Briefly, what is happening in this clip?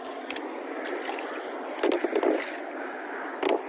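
Shallow lake water sloshing and trickling as a wet cast net is hauled up out of it and waded through.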